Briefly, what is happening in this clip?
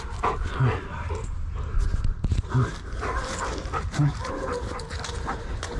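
A Bernese mountain dog panting.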